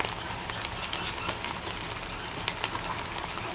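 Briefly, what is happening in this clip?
Onion, ginger and garlic masala with ground spices frying in hot oil in a steel pan.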